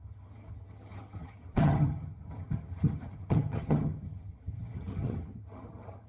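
A loud, sharp knock about one and a half seconds in, followed by a run of lighter knocks and thuds over the next few seconds.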